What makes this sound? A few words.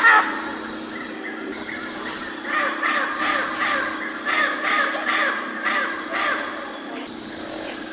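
parrot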